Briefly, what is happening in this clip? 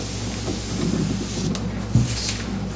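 Electric clothes iron sliding back and forth over paper, a soft rubbing swish, with a few light knocks as it is set down or shifted; it is heat-setting dry-mount adhesive film under a protective sheet.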